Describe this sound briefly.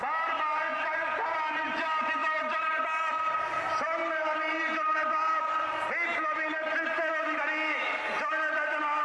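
A man's voice over a loudspeaker, going on without pause in long, drawn-out held tones with occasional slides in pitch.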